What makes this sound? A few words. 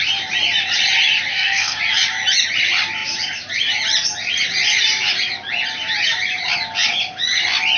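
caged birds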